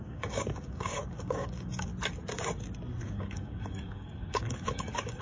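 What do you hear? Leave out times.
Irregular clicks, knocks and scraping from cooking utensils and food being worked by hand, over a steady low hum.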